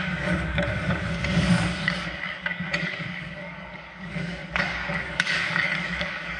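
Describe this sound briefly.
Ice hockey play: skates scraping across the ice.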